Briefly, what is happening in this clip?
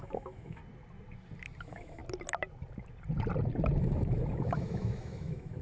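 Underwater scuba breathing.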